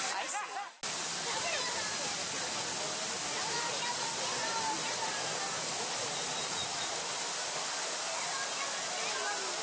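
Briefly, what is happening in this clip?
Steady rushing noise like running water, with indistinct voices of people in the background.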